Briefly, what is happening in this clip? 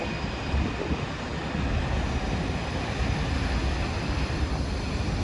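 City street traffic: a steady low rumble of passing vehicles, with a faint high whine in the background.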